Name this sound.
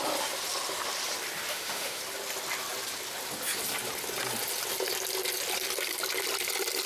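wine press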